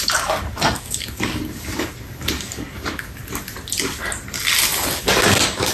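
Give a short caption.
Two people chewing and smacking their lips while eating fried chicken with their hands.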